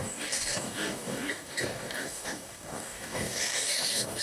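Piglets grunting and squealing as they jostle at the sow to nurse, in short irregular calls that grow busier and louder near the end.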